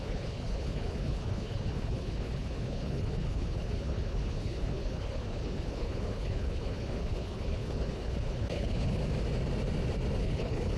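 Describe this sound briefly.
Waterfall rushing.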